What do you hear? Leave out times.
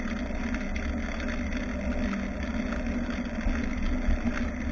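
Wind rumbling on the microphone and the road noise of a bicycle being ridden.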